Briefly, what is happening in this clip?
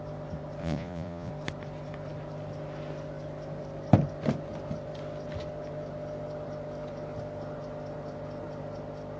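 A kitten pouncing at and batting a rubber balloon: scattered thumps and taps.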